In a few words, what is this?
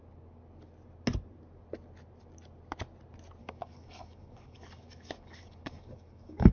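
card pack wrapper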